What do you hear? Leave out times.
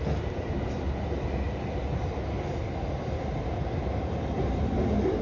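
Keikyu electric commuter train heard from inside the car while running: a steady rumble of wheels on rail and body noise.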